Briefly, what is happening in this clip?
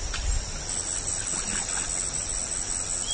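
Riverbank ambience.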